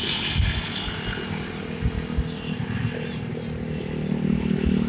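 Light motorcycle traffic on a wide road: small motorcycle engines running as they pass, one growing louder near the end as it comes close.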